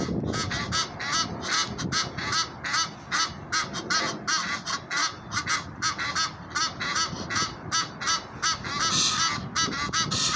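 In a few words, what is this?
goose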